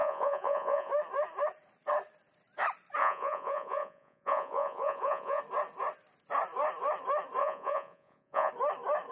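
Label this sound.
dog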